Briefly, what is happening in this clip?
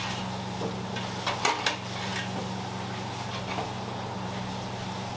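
Steel spit skewers clinking a few times against a stainless steel tray and each other as raw whole chickens are pushed onto them by hand, over a steady low machine hum.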